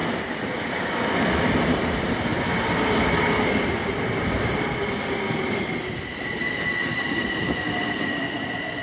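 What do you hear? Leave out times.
Long Island Rail Road M7 electric multiple unit running on the rails with wheel rumble and a steady high electric whine from its traction motor drive.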